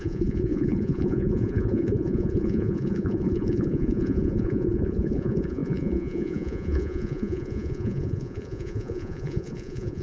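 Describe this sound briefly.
A scuba diver breathing through a regulator underwater: a short hissing inhale.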